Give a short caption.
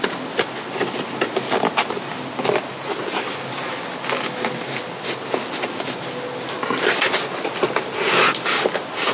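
A rubber floor mat being fitted and pressed down onto a truck cab floor by gloved hands: faint scattered rustles, taps and scrapes.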